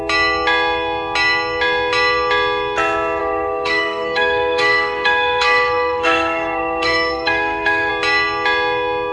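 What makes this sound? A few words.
church bell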